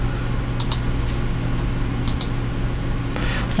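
Computer mouse clicks, a few sharp clicks coming in pairs, as an image is chosen from a media library, over a steady low electrical hum.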